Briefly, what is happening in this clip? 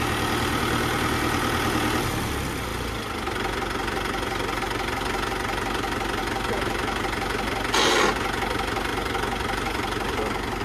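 Mahindra 475 DI tractor's diesel engine running as it ploughs.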